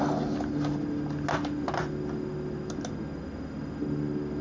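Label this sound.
click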